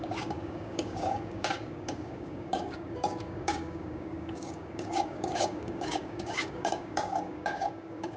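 Metal spoon scraping and clinking against a bowl as thick spice marinade is scooped out onto raw beef chunks, with many irregular sharp clinks over a steady low hum.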